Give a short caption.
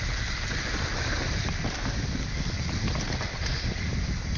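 Wind rushing over the rider's camera microphone, with the steady rumble and small rattles of a mountain bike going fast down a clay dirt trail.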